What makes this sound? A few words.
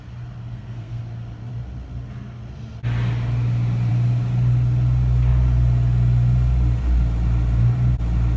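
engine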